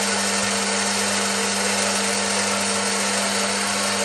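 Steady electrical hum with a low, even tone and a faint hiss over it, holding constant throughout.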